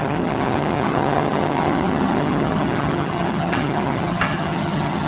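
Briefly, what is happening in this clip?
Steady city street traffic: the running engines of a bus and passing cars, a constant low hum under a wash of road noise.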